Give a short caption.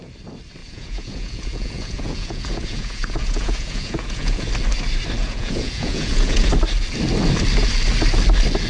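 Wind buffeting the microphone of a helmet-mounted action camera, with the rumble of mountain-bike tyres on a dirt trail and frequent knocks from bumps as the bike descends.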